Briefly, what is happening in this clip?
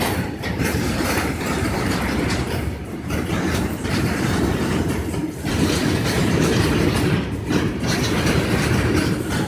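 A freight train of Indian Railways BTPN petroleum tank wagons rolling past close by: a steady rumble of steel wheels on the rails, broken by repeated clacks and knocks as the wagons' bogies go over the track.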